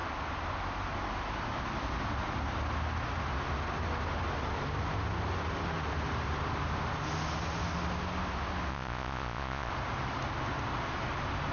喜南里, South Dist., Tainan City - Windbreak forest
Windbreak forest, Traffic sound, Casuarina equisetifolia
Zoom H2n MS+ XY